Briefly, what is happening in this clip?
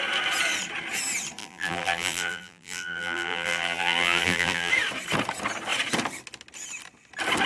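Small electric motor of a toy remote-control car whining at full power in repeated surges, its pitch rising as it speeds up, with short breaks between runs. A steady high tone sounds in some of the pauses.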